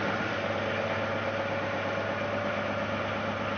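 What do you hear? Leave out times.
A John Deere compact tractor's three-cylinder diesel engine idles steadily, just after starting, while its newly installed hydraulic pump primes.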